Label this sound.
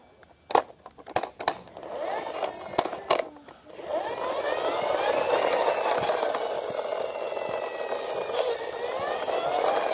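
toy truck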